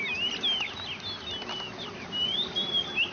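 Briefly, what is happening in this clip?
Oriental magpie-robin (kacer) singing vigorously: a fast, unbroken stream of varied whistles, chirps and sweeping notes.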